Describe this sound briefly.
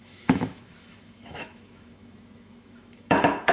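Scattered clinks and knocks of a ceramic plate and seasoning container being handled while raw chicken is seasoned and turned on the plate, over a steady low hum.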